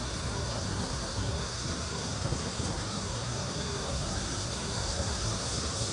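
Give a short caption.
Steady outdoor background of insects, an even high-pitched chorus over a low rumble, with no distinct events.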